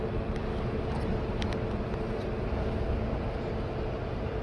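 Steady low drone of the ferry Pride of Rotterdam's machinery running at the berth, a rumble with a steady hum in it. A couple of faint clicks come about one and a half seconds in.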